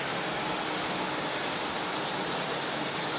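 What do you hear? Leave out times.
Jet airliner engines running at idle on the apron: a steady rushing hum with a thin high whine.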